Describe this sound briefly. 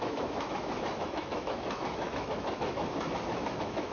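Steady rattle and clickety-clack of a train's wheels running over rail joints.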